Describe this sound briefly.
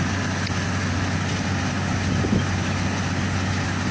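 Sperry New Holland rice combine harvester's diesel engine running steadily at constant speed.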